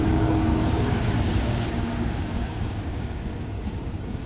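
WAP-4 electric locomotive passing close by, with a steady hum from its motors over rolling wheel rumble. A loud hiss comes about a second in and lasts about a second. After that the sound drops to the lower rumble of the passenger coaches rolling past.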